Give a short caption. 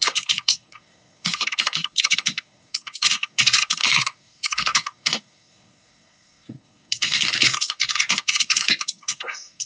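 Typing on a computer keyboard: quick runs of keystrokes broken by short pauses.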